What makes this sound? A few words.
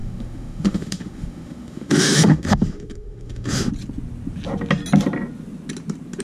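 cordless drill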